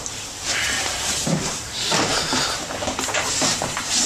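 Footsteps and scuffs on a wooden floor, with irregular knocks and clothing rustle as a person crouches and squeezes through a narrow passage.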